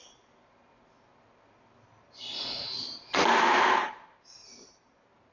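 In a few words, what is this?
air gun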